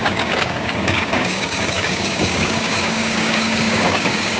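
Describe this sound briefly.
Concrete mixer pump running: a steady engine hum under the clatter and grinding of its paddles churning wet concrete and gravel.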